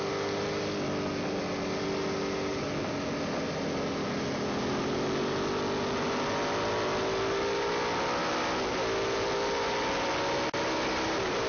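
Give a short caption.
Suzuki SV650's V-twin engine running hard on a track lap, its pitch rising and falling with the throttle and stepping down at each gear change, over heavy wind rush past the bike.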